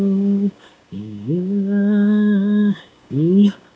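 Unaccompanied singing voice holding long notes. The first held note stops a little before half a second in. After a short break the voice slides up into a second note and holds it for about a second and a half. Near the end it gives a brief upward slide.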